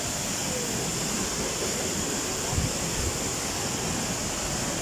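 Steady rush of a waterfall pouring into a pool, an even noise with no pauses. Two short low thumps about two and a half seconds in.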